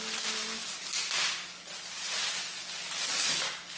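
Plastic packaging bag rustling and crinkling as it is pulled off a juicer's motor base, in about three swells.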